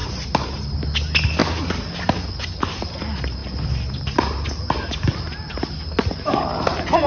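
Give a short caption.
Tennis balls being struck by rackets and bouncing on a hard court during rallies, as sharp irregular pops, with players' footsteps between them. A steady high-pitched whine runs underneath.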